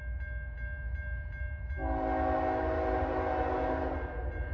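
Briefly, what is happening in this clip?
Nathan K5HL five-chime air horn on a CN freight locomotive sounding two blasts.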